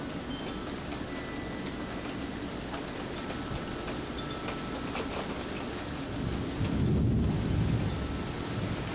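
Steady rain falling, with a low rumble of thunder swelling about six and a half seconds in and fading over a second or so.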